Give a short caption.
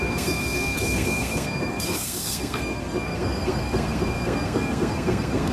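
Diaper production line's conveyor and stacking machine running with a steady mechanical noise and a constant high whine.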